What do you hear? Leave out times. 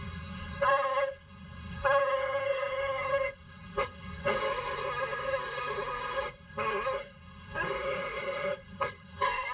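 A handheld Impact air horn sounds a run of short, steady chord blasts.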